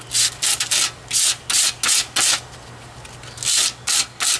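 Steel saw plate of an E.C. Atkins handsaw being hand-sanded to take off rust: quick back-and-forth scrubbing strokes of abrasive on metal, about two or three a second, with a pause of about a second in the middle.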